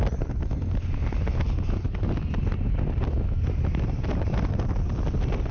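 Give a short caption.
Wind buffeting the microphone over the steady low rumble of a Harley-Davidson touring motorcycle's V-twin engine cruising at highway speed.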